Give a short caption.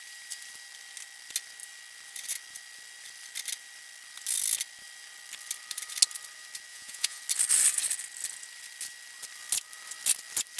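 Hand-tool work on a garden tractor: scattered clicks, clinks and knocks of tools and metal parts, some ratchet-like, over a steady faint high whine.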